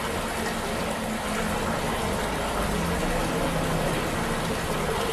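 A water-jet vacuum pump (aspirator) running on a lab tap, giving a steady rush of water as it draws suction through the apparatus.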